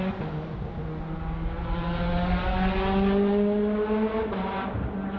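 Supercharged Toyota 2ZZ-GE four-cylinder racing engine of a Lotus 2-11, heard from a distance, running hard under acceleration. Its pitch climbs steadily through a long pull, then drops suddenly about four and a half seconds in.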